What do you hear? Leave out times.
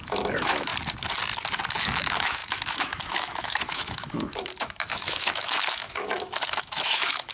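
Clear plastic packaging crinkling and crackling in the hands, thick with small clicks, as a toy action figure is cut out of its bag and handled.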